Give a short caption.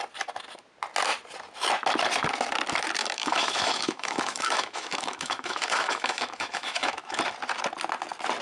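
Toy packaging being opened by hand.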